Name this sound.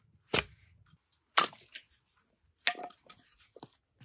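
axe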